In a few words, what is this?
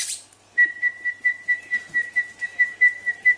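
whistle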